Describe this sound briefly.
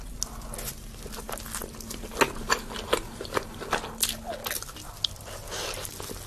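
Close-miked chewing and biting of deep-dish pizza: crust crunching and wet mouth clicks, many quick irregular clicks one after another.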